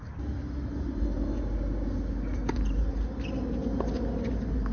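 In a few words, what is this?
vehicle engine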